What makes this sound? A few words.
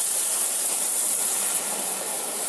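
steam locomotive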